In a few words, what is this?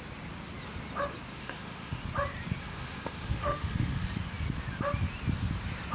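dog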